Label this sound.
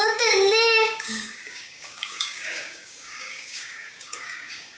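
child voice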